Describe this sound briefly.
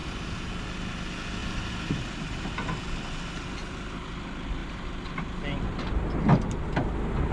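Truck-mounted boat loader running as it lowers a boat from the truck's roof rack down to the ramp: a steady motor whine over a low rumble.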